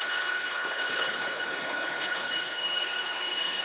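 Cordless drill with a diamond tile bit boring a drainage hole through the base of a porous planter bowl. The motor runs at a steady full speed, a constant high whine over the gritty grinding of the bit cutting the material.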